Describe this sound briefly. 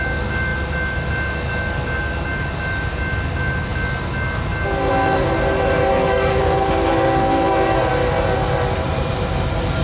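Diesel freight train approaching and passing, engine rumble building.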